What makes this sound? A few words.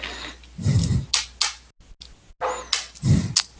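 clicking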